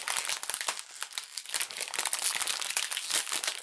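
Thick snack bag crinkling and crackling loudly as it is pulled open by hand.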